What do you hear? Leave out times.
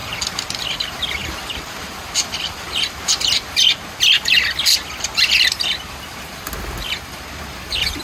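A flock of budgerigars chirping and chattering, a steady run of short high calls.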